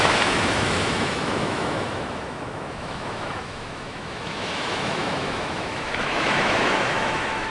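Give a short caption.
Sea surf washing onto a sandy beach.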